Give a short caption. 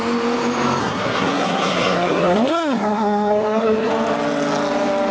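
Several racing-car engines running hard past the track, their notes overlapping and gliding up and down as the cars pass, shift gear and brake.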